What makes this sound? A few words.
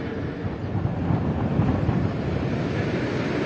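wind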